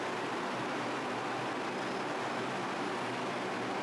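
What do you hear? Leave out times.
R142 subway train rolling slowly into the station alongside the platform.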